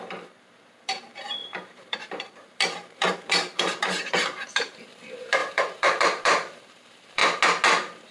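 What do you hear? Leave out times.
Pancake batter being stirred in a bowl with a utensil.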